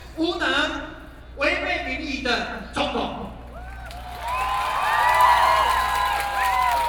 Ketagalan Boulevard, Zhongzheng District - Protest Speech
Protest Speech, The assassination of the former president who is professor of speech, Sony PCM D50 + Soundman OKM II
Zhongzheng District, Taipei City, Taiwan, 18 August